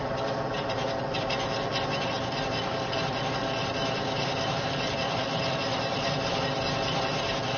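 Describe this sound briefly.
Metal lathe running steadily with a Top Fuel funny car clutch part spinning in its chuck, the turning tool taking a light skim pass across the friction surface: an even machine hum with many steady tones and a rubbing, scraping cut that sounds pretty good.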